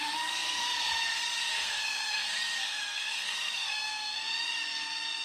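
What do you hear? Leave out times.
Electric motors and propellers of a homemade foam VTOL RC plane whining at high power through its takeoff.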